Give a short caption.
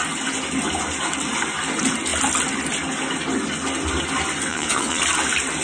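Bathroom tap running steadily into the sink, with irregular splashes as a face is rinsed by hand under it, washing off a clay face mask with hot water.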